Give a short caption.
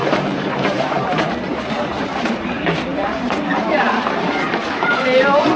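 Indistinct chatter of shoppers in a busy indoor shopping mall, with no one voice standing out, and a few short clicks scattered through it.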